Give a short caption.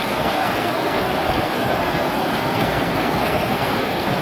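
River rapids rushing steadily over rocks, a constant whitewater roar.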